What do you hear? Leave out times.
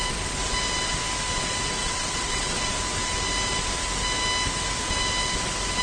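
High-pitched feedback from a failed microphone: a steady, piercing tone with a pulsing on top, over a constant hiss.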